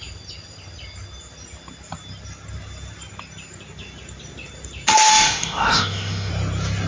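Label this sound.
air rifle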